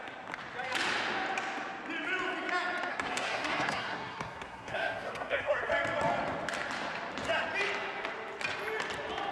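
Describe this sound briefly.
Ball hockey play in a gymnasium: sharp clacks and thuds of sticks and the ball on the hard floor and boards, repeated throughout and echoing in the hall, with players' indistinct shouts.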